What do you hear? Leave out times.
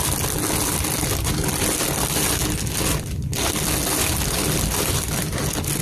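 Clear plastic bag crinkling as it is worked off a cordless impact wrench.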